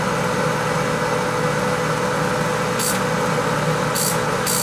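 K40 CO2 laser cutter running with a steady hum, with short high-pitched crackles about three seconds in and twice more near the end. The crackles are high-voltage arcing from the supply as the tube is fired; the tube glows but puts out no beam.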